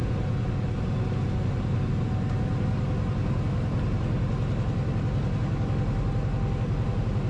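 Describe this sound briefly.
Steady low drone of a truck's engine and road noise heard inside the cab while cruising on the highway.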